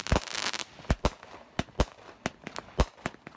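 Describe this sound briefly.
Fireworks going off.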